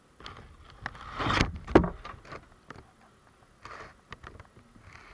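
Close rustling and scratching on the microphone, loudest about a second in with a sharp knock, then scattered clicks and short rustles: honeybees crawling over a camera set inside the hive.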